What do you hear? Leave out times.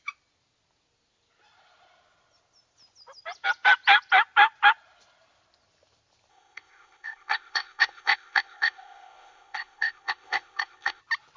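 Wild turkey calls.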